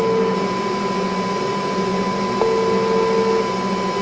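Ringback tone of a smartphone call to the 112 emergency number, heard through the phone's speaker: a low beep about a second long sounds twice, about three seconds apart, over a steady hum and a thin high tone. The call is ringing and has not yet been answered by an operator.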